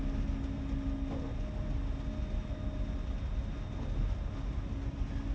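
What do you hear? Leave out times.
Passenger train running on electrified track, heard on board.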